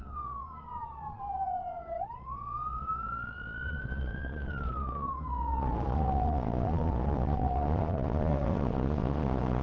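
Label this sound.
police siren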